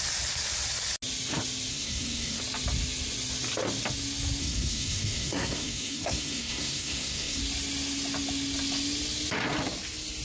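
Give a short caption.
Steak and shrimp sizzling in a frying pan on a portable gas camp stove, a steady frying hiss.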